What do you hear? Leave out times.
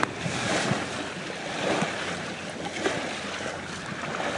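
Bow wave rushing and splashing along the hull of a MacGregor 22 sailboat under sail, with wind buffeting the microphone.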